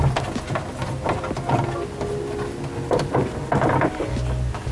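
Light, scattered clicks and rustles of plastic parts and wiring being handled as an LED bulb's harness is tucked into the back of a pickup's headlight housing, a few sharper clicks around three to four seconds in.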